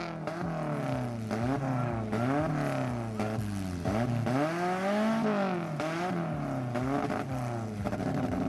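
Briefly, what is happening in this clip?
Modified off-road jeep's engine revved hard again and again.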